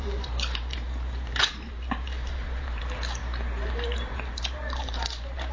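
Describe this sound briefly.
Close-miked eating: biting and chewing meat off a chicken wing, with wet smacks and sharp clicks of mouth and teeth. A steady low hum runs underneath.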